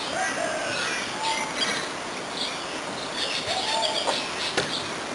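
Birds chirping and calling, short whistled notes that rise and fall. A single sharp knock about four and a half seconds in.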